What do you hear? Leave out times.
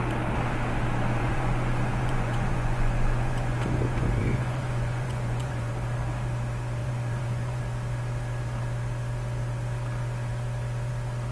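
Steady low hum with background hiss.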